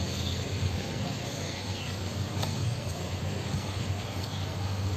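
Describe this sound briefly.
Outdoor ambience: a steady low hum with short, faint bird chirps scattered over it.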